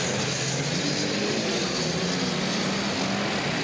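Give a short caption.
Lifted off-road pickup's engine running hard under load as it drives through mud and dirt, its pitch rising and falling with the throttle.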